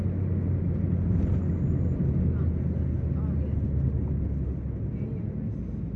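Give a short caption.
Steady low rumble of road and engine noise inside a moving car.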